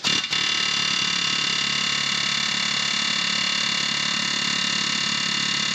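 Pneumatic air hammer hammering steadily and rapidly on a steering knuckle against a seized lower ball joint. After a couple of short blips it runs without a break and stops sharply at the end.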